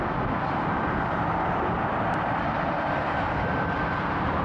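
Jet airliner engines running: a steady rumble and hiss, with a faint high whine in the middle.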